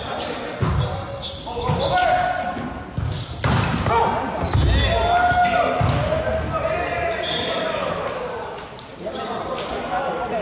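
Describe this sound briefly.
Indoor volleyball game: scattered thuds of the ball being hit and landing.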